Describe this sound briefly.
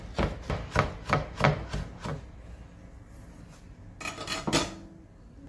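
Kitchen knife chopping fresh cilantro on a wooden cutting board.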